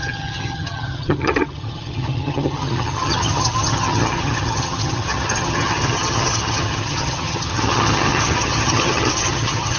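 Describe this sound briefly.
Water poured from a bucket into a plastic watering can.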